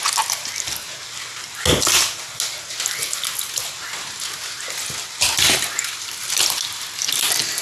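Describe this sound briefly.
Wet, freshly cleaned carapeba fish being handled and shifted against each other: scattered soft slaps and knocks.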